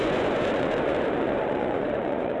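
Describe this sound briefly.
Fireworks going off in a dense, continuous barrage, heard as one unbroken, distorted roar that overloads the microphone, with no single bangs standing out.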